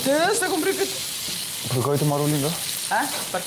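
Food sizzling in a frying pan as it is stirred with a wooden spatula. A person's voice comes in three times over the frying.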